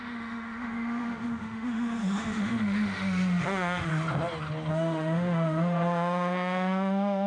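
Small hatchback rally car's engine at high revs as it comes through a junction at racing speed, the pitch dipping and wavering about halfway through, then climbing steadily as it accelerates away.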